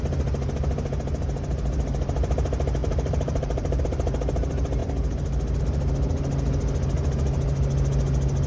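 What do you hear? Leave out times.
Small helicopter in flight, heard from inside the cabin: a loud, steady drone of engine and rotor with a constant low hum.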